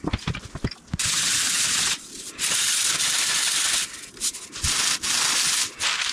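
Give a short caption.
Hands working balsa sheeting on a workbench: a quick run of light knocks and clacks as small weights are set down on the glued sheets.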